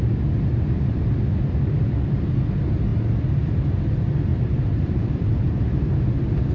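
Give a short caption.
Cabin noise of an ANA Boeing 787-8 in flight, heard from a seat behind the wing: a steady, deep rumble of the Rolls-Royce Trent 1000 engines and the airflow over the fuselage.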